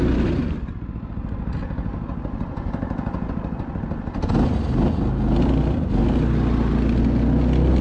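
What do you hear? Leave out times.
Yerf Dog 3203 go-kart's engine running under throttle, heard on board.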